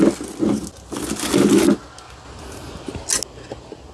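Pliers tearing spot-welded nickel strip off the terminals of 18650 lithium-ion cells: two rough tearing scrapes in the first half, the second the louder, then a few short sharp metallic clicks.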